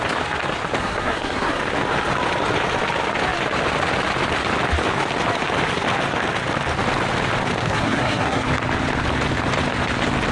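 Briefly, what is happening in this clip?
Footfalls of a large pack of cross-country runners on a dirt trail: many feet striking at once in a dense, irregular stream of small thuds and crunches.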